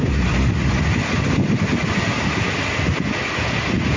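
Storm wind blasting the microphone in a loud, gusty rumble over the steady hiss of heavy rain and hail.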